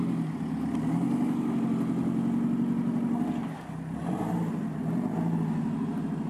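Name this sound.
car engine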